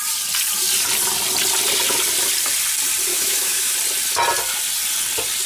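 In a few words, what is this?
kitchen tap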